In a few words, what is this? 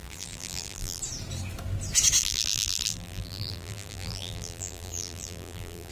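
songbird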